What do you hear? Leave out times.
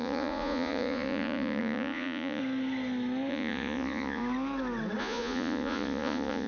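Sport motorcycle engine held high in the revs during stunt riding, the pitch bobbing up and down continuously as the rider works the throttle.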